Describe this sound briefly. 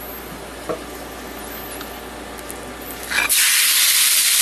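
Raw ground beef sizzling in a screaming-hot cast iron pan.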